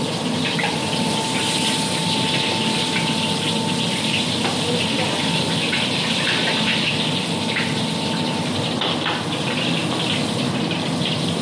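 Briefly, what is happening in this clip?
Steady rushing hiss of a busy commercial kitchen where beef is cooking in a large plov kazan.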